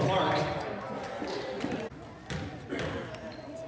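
Voices in a gym, loud at first and fading within the first second. Then a basketball bounces a few separate times on the hardwood court.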